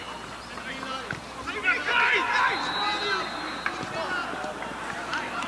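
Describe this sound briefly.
Voices of football players and spectators calling out across the pitch.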